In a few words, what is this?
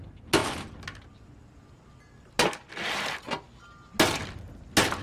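plastic breaking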